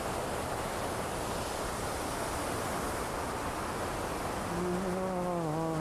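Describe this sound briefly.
Fast mountain stream rushing over boulders in white water, a steady, loud rush of water.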